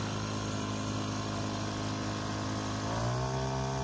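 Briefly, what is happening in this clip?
Small petrol engine of a Sprayman SP 2000 engine spray pump running at high throttle while it sprays.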